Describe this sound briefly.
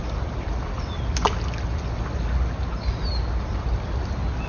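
Steady wash of trickling creek water over a low rumble, with a few faint, high, short bird chirps scattered through and a handful of sharp clicks.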